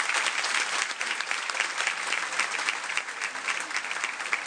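Audience applauding, a dense patter of many hands clapping that starts abruptly and dies down near the end.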